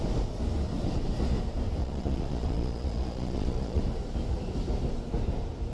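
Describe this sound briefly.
Electric commuter train pulling away.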